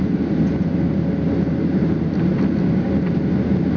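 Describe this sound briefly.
Boeing 737 cabin noise during the climb after takeoff: a steady, loud rumble of jet engines and rushing air heard from a window seat over the wing, with a faint steady hum.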